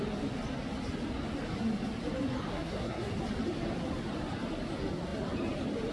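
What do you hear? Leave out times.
Crowd of onlookers talking at once, a steady babble of many indistinct voices.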